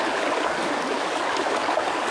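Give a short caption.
River water rushing steadily over shallow rapids and riffles, a continuous even rush.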